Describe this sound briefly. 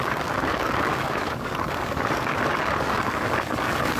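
Wind rushing over the microphone of a moving motorcycle, with the engine running and road noise underneath, rising and falling a little as the ride goes on.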